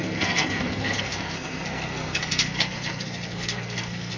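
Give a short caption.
Haima Family car's engine heard from inside the cabin.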